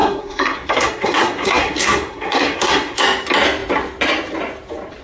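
Hand knob and blade-guide hardware on a 4x6 horizontal metal-cutting bandsaw being handled and turned by hand: a run of irregular metal clicks and clatters, two or three a second, dying away near the end.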